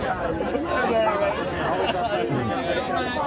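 Several people talking at once at a distance: overlapping conversation in which no single voice stands out.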